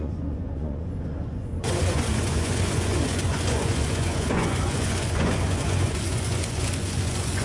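After about two seconds of quieter room murmur, a pan of mussels and greens sizzles and bubbles hard in its liquid over a high gas flame, with a couple of sharp metal clinks from the pans.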